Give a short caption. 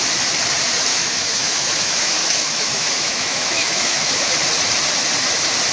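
Small waterfall spilling over rock ledges into a shallow stream: a steady, even rush of water with no break.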